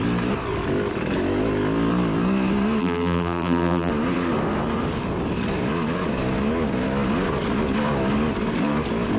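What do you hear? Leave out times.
Dirt bike engine being ridden hard, its pitch rising and falling over and over with the throttle and gear changes.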